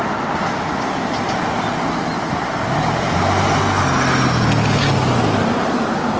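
A motor vehicle passing: a low engine hum swells through the middle and fades again, over steady outdoor background hiss.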